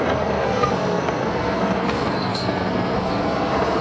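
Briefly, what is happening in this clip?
Caterpillar C13 ACERT diesel engine of a 2009 NABI 416.15 transit bus running at a steady pitch.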